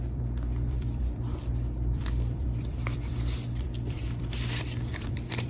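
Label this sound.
banknotes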